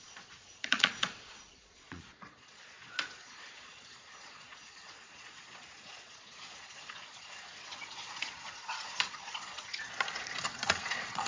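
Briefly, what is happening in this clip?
Hand-cranked meat grinder mincing raw meat and onion: a dense wet crackling as the meat is forced through the cutting plate.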